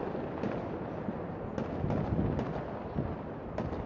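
Fireworks going off from the Taipei 101 tower: a dense run of bangs and crackles that starts suddenly, with sharper cracks every second or so, coming thicker near the end.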